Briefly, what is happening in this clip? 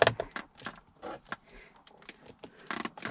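Small plastic brake-controller unit and dash trim handled by hand under the dashboard: a run of irregular small clicks, taps and rustles.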